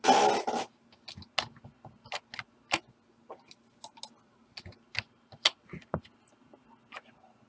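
Irregular sharp clicks of a computer mouse and keyboard being worked, about fifteen to twenty in all, over a faint steady hum. A short rush of noise comes just after the start, the loudest sound here, and a softer hiss comes near the end.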